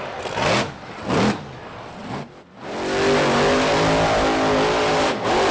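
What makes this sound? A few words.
truck engine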